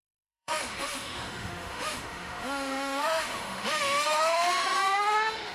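Small nitro engines of radio-controlled on-road cars running on track, their high pitch dropping and rising again as the throttle is eased and reopened through the corners, then one long rising whine under full throttle. The sound starts suddenly about half a second in.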